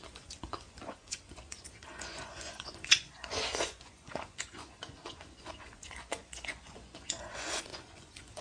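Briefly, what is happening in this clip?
Close-miked eating of noodle soup: wet chewing and slurps of noodles and broth.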